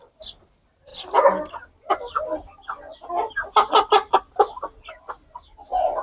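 Blue Columbian Brahma chickens clucking: scattered short clucks, with the loudest run of quick clucks about three and a half seconds in.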